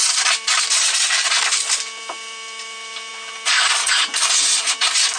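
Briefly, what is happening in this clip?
Compressed air blasting from an air hose into a refrigerator's condenser coil underneath, in two long bursts.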